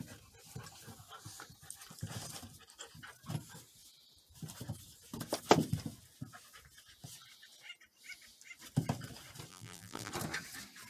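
Two Border Collie puppies play-fighting: growling and panting in irregular bursts, with paws scuffling on wooden deck boards and one louder cry about halfway through.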